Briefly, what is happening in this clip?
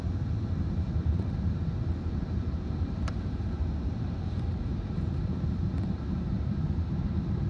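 Steady low cabin roar inside a British Airways Airbus A380 on its landing approach with flaps extended: airflow and its Rolls-Royce Trent 900 engines.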